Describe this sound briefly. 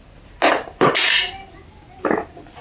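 Clear packing tape being peeled and ripped off a cardboard box in a string of short, irregular tearing bursts, with the cardboard rustling and scraping as it is handled.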